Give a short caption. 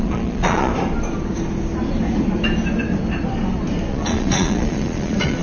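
Dining-room ambience at a buffet: scattered sharp clinks of dishes and cutlery over a steady background hum.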